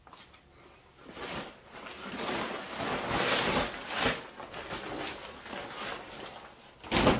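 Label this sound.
fabric rustling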